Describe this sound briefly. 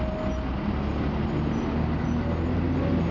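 Diesel transit buses running and moving slowly through a bus terminal, their engines a steady low hum with pitch rising as they pull away.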